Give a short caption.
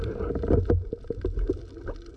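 Muffled underwater noise picked up by a camera in a waterproof housing: water rushing and gurgling, with scattered knocks and clicks.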